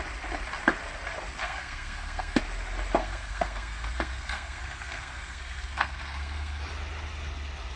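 Diesel concrete mixer pump's engine running with a steady low rumble, with scattered sharp knocks and scrapes.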